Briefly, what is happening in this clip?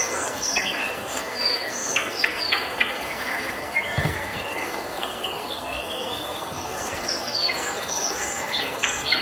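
Several wild songbirds singing, with many short chirps, whistled phrases and quick trills overlapping throughout, over a steady background hiss.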